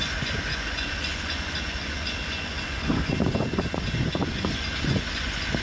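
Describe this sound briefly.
Union Pacific diesel locomotive's air horn sounding for a grade crossing: a blast just ending as it starts.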